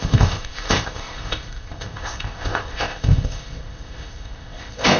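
Filament spool packaging being handled and unwrapped by hand: scattered rustles, scrapes and light taps, with a couple of sharper knocks near the end.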